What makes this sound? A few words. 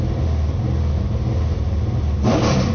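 car engine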